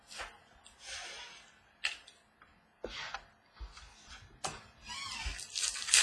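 Trading cards being handled on a tabletop: a handful of sharp, irregular clicks and taps as cards are flipped and set down, with soft rustling between them.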